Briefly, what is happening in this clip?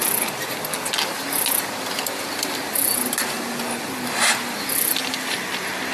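Small metal pieces clinking and clicking against each other now and then, with a few sharper chinks.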